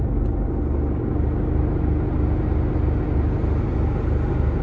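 Isuzu-built diesel engine of a Mazda BT-50 ute idling steadily with an even low pulse, just after being started. A faint higher hum fades out about three seconds in.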